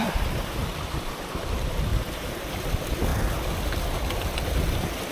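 Mountain stream rushing and splashing over boulders in a steady wash of water noise, with a low rumble of wind buffeting the microphone.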